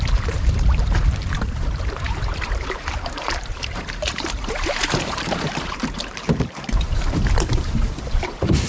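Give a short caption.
Wind buffeting the microphone while water splashes and laps around a canoe on choppy lake water.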